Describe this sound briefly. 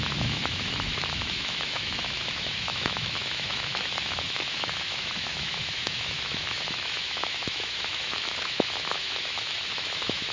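Steady rain, with scattered sharp drop taps, during a thunderstorm.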